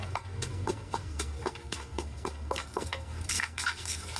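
Pestle pounding in a mortar for a Thai pounded salad, sharp regular strikes about four a second that stop about three seconds in, followed by softer scraping as the mix is stirred.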